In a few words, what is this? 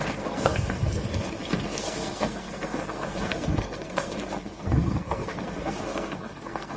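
simmering pot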